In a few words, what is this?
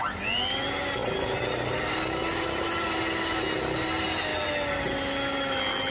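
hand mixer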